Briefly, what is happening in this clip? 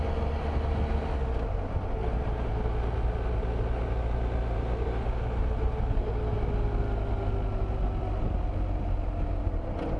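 BMW R1200 GS Adventure boxer-twin engine running at road speed, with wind rush.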